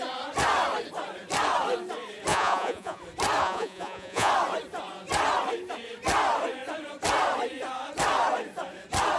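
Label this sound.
chest-beating crowd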